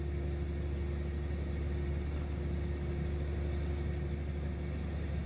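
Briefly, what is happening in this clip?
Volvo B7RLE single-deck bus heard from inside the passenger saloon on the move: a steady low rumble of engine and drivetrain.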